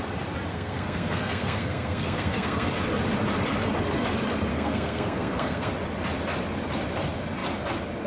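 Passenger train passing close by: a steady rumble of coach wheels on the rails, with a rhythmic clickety-clack of wheels over rail joints that turns sharper near the end.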